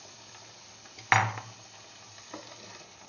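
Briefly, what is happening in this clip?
Sizzling as cold milk is poured onto hot grated carrots in a pan, a steady hiss that slowly fades as the milk cools the pan.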